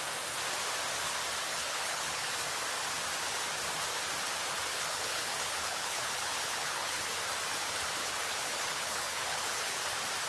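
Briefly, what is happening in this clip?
Steady, unbroken rush of running water from a koi holding tank's water circulation.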